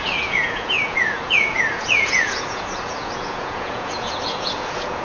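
A songbird singing a run of down-slurred whistled notes, about two a second and growing louder, that stops about two seconds in; a few short, higher chirps follow near the end. A faint steady outdoor hiss lies underneath.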